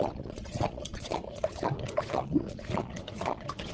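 A tiger lapping water from a metal bowl: wet splashing laps with its tongue, about two a second, in a steady rhythm.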